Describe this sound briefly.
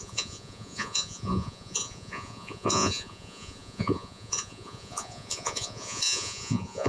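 A metal spoon clinking and scraping on a ceramic plate while someone eats, in scattered sharp clicks.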